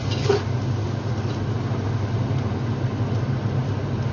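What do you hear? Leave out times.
Potato chunks sizzling in oil in a wok while a spatula stirs them, scraping and clinking against the pan.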